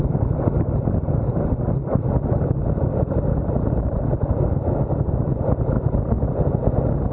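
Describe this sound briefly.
Wind rushing over the microphone of a handlebar-mounted camera on a road bike ridden at speed.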